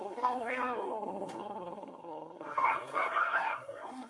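Small long-haired dog giving a long, drawn-out howling moan that dips lower about a second in, then breaks into higher wavering cries near the end; the owner puts it down to the dog having had a dream.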